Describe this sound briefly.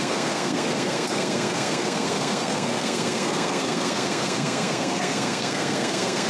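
Steady rushing noise of workshop machinery running, broken by a few sharp clicks.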